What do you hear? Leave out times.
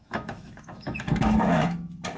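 Car wheel coming off a jacked-up hub: lug bolts being spun out by hand with scattered small metal clicks and clinks.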